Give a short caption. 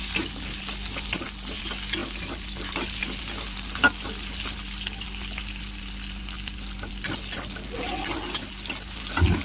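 Sliced potatoes frying in hot oil with mustard seeds and a dry red chilli in an iron kadai.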